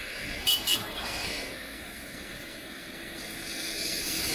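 Steady running noise of a moving vehicle, with a brief high-pitched chirp about half a second in.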